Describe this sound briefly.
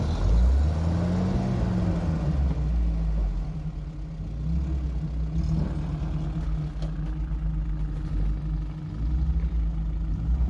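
UAZ off-road engines running under load during a tow on a snowy track.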